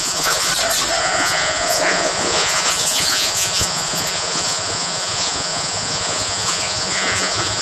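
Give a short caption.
Domestic chickens calling.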